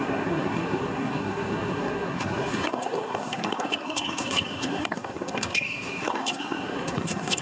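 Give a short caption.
Tennis rally on a hard court.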